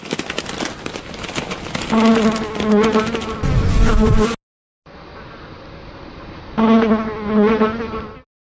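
Insect buzzing with a wavering pitch that swells and dips, over crackly rustling of a bag being handled; a loud low rumble comes just before everything cuts off suddenly about four and a half seconds in. After a short gap the buzzing returns, thinner, swelling twice before it stops near the end.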